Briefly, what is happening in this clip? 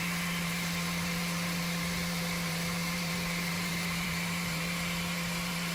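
Countertop blender motor running steadily at high speed, blending milk, fruit, cashews and cornflakes into a smoothie.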